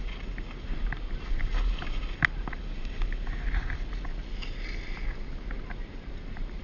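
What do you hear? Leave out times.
Skis scraping and hissing over chopped-up packed snow while skiing downhill, with a low wind rumble on a GoPro's microphone.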